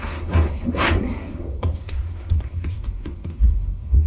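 Apple Polishing Cloth rubbing across a MacBook Air's glass display in short wiping strokes, with scattered scuffs and a few soft bumps as the laptop is handled on the desk.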